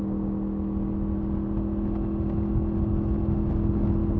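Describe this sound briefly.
Exhaust note of a 2007 Honda VFR800A Interceptor's V4 engine under way, holding a steady pitch that slowly creeps up.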